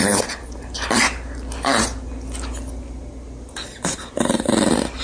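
Maltese dog making a string of about five short, pitched 'talking' vocalizations, a grumbling moan-like voice rather than barks, begging because it is hungry.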